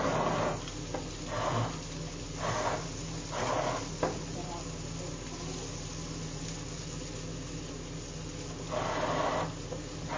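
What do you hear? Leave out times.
Octopus pieces with diced zucchini and cherry tomatoes sizzling in a frying pan, a steady hiss with several short louder bursts.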